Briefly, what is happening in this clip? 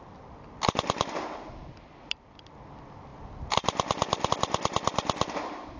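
Suppressed M240 machine gun (7.62×51mm) firing: a short burst of about five shots.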